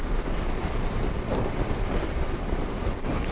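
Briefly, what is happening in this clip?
Steady wind rush on the microphone and low rumble from a Bajaj Dominar 250 motorcycle riding at road speed.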